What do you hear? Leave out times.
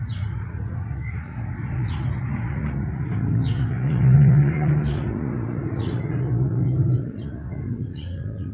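Small birds chirping.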